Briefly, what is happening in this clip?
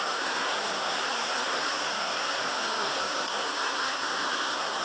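Fast mountain river rushing over rocks in white-water rapids, a steady, unbroken rush of water.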